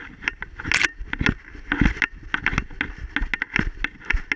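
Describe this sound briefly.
A dog running through snow, heard from a camera strapped to its harness.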